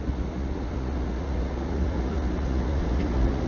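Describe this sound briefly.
A vehicle engine rumbling steadily and gradually getting louder.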